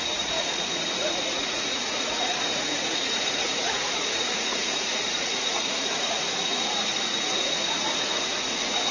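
Steady rushing of a waterfall, with a thin, constant high-pitched tone over it and faint voices of a crowd.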